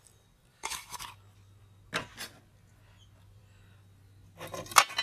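Short scraping and rustling handling noises of a plastic cup and a steel plate as garlic paste is scraped out onto a pile of spice powders, with a louder clicking, clattering scrape near the end.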